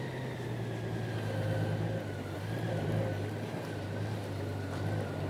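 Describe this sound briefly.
Honda Gold Wing's flat-six engine running at low revs as the motorcycle rolls slowly, a steady low hum with a thin higher whine that sinks and rises in pitch.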